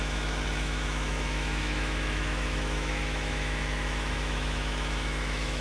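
Steady electrical mains hum with hiss, the background noise of an old videotape recording. A brighter hiss comes in at the start and cuts off abruptly near the end.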